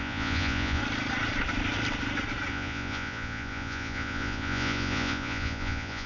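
Yamaha Raptor 250 quad's single-cylinder four-stroke engine running at a fairly steady speed, with a few short low thumps in the first two seconds and another near the end.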